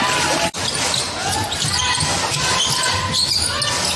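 Basketball dribbled on a hardwood court, with short bounces and players' voices echoing in a large, nearly empty arena. The sound cuts out briefly under a second in.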